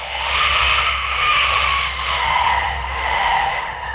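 A steady rushing, hissing noise that swells and eases in slow waves, over a low constant hum.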